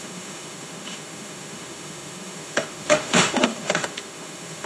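A quick run of light clicks and knocks, lasting about a second and starting a little under three seconds in, as the assembled box housing is turned in the hands and a tube of cement is brought against it. Faint room tone before it.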